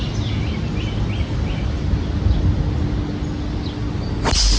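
A golf driver striking a teed ball: one sharp crack about four and a half seconds in, with a short hiss trailing after it.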